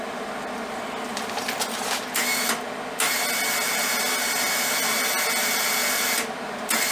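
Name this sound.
wire feed motor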